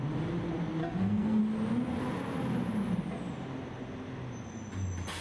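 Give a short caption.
Battle Motors LET2 rear-loader garbage truck with McNeilus body moving slowly, with a whine that rises and falls.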